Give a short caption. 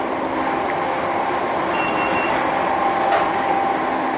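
Inside a Class 319 electric multiple unit running at speed: a steady rumble and hiss with a faint whine.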